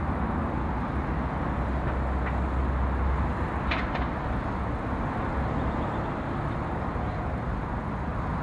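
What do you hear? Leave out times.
Steady low engine rumble over road traffic noise.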